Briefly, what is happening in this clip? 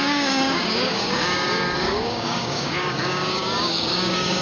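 Several large-scale (1/5) RC cars running around a dirt track, their small two-stroke petrol engines revving up and down, with several overlapping engine notes rising and falling in pitch.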